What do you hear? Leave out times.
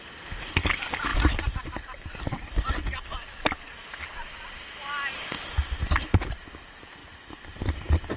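Small sea waves breaking and splashing over a waterproof camera at the waterline.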